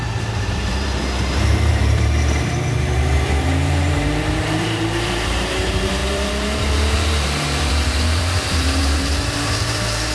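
Supercharged 3.7-litre V6 of an Infiniti Q50 running through a STILLEN supercharger and exhaust on a chassis dyno, its engine note rising slowly in pitch over several seconds as it is run up.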